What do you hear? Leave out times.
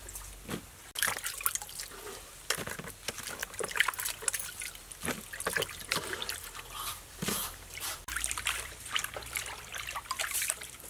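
Water sloshing and splashing in a metal basin as whole snakehead fish are washed by hand.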